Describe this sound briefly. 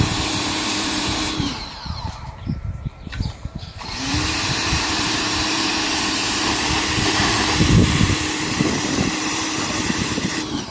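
Pressure washer running with a steady motor hum and the hiss of the spray.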